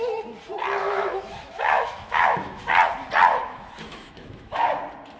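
Chimpanzees calling: a couple of drawn-out, wavering hoots, then about five short, loud bark-like calls in quick succession.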